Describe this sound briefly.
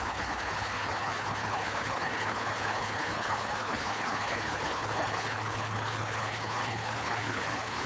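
Kiya 141 series diesel track-inspection railcar pulling out.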